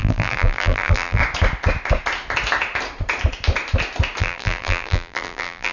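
Audience applauding: a dense run of hand claps that keeps up steadily and dies away at the very end.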